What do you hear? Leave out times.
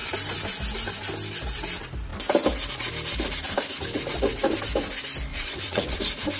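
Hand sanding of a motorcycle fender.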